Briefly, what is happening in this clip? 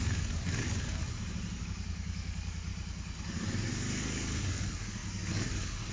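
Royal Enfield Continental GT650's 648 cc parallel-twin engine running through its stock exhaust, just after starting.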